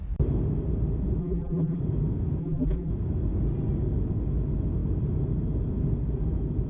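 Wind buffeting the camera microphone: a dense low rumble that starts suddenly about half a second in and then holds steady.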